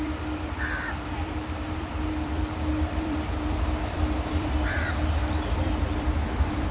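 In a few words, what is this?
crow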